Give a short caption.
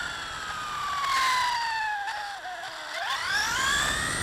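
HPI Blitz radio-controlled short-course truck running on an asphalt street, heard from a camera mounted on the truck: its motor and gears whine, gliding down as it slows and rising sharply as it speeds up again, several times, over a steady rumble of tyres on the road.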